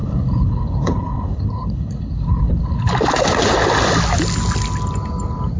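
Hooked king threadfin salmon thrashing at the water surface: a loud splash about three seconds in that lasts a little under two seconds.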